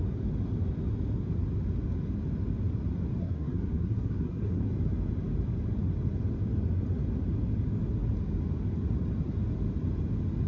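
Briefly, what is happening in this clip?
Steady low rumble of a Boeing 737-700's CFM56-7B engines and rushing airflow heard inside the passenger cabin on final approach, flaps extended.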